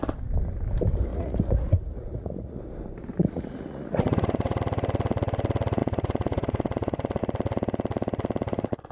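Gel blaster firing on full auto: a rapid rattle of shots in a short burst at the start, then a long burst of about five seconds starting a little before the halfway point, with weaker fire trailing off near the end.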